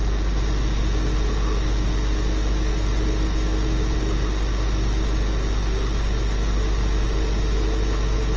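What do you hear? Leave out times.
Steady low hum and hiss, with a faint vehicle engine note underneath whose pitch slowly rises and falls as it drives.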